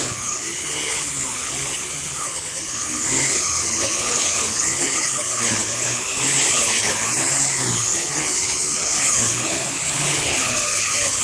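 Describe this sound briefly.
Blade 130 X micro RC helicopter in flight: a continuous high-pitched electric motor whine with rotor buzz, its pitch bending up and down as the rotor speed changes.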